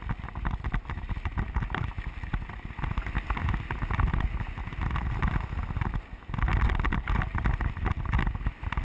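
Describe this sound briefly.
Mountain bike on dry desert singletrack: tyres rolling over the dirt, the bike and camera mount knocking and rattling over bumps at an irregular pace, and wind buffeting the camera microphone.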